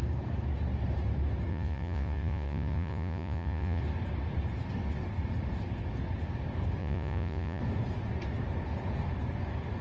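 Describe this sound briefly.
Steady rumble and rail noise of a moving InterCity passenger train, heard from inside the carriage.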